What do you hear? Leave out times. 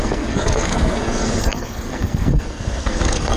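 Mountain bike descending a loose dirt and gravel trail at speed: tyres rolling over the rough ground and wind buffeting the microphone, with several knocks and clatters from the bike over bumps.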